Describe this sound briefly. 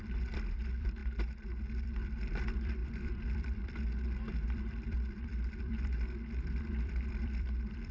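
Steady wind rumble on the microphone of a camera riding low on a moving handbike, mixed with tyre noise on the asphalt.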